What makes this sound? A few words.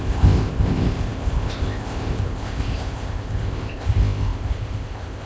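subway train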